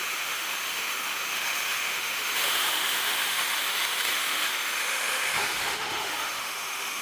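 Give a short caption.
Small motor of a miniature model tractor running steadily, driving a belt-and-pulley toy grain mill as it grinds wheat into flour.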